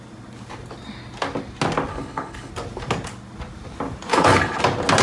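Plastic back cover of a 65-inch flat-screen TV being lowered onto the chassis and pressed into place: scattered knocks and clicks, then a louder knock and about a second of clattering and scraping a little over four seconds in.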